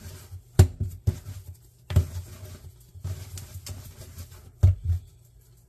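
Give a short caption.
Bread dough being cut with a plastic bench scraper and rounded into balls by hand on a countertop: a string of irregular knocks and thumps from the scraper and the dough against the counter, with soft rubbing and kneading noise between them.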